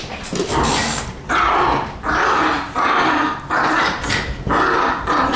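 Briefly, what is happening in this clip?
Two small poodles play-fighting, growling and giving short barks in quick succession.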